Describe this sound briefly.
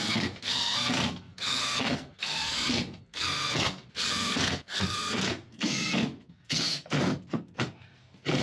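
Cordless drill driving screws through a plywood van floor into the battens beneath.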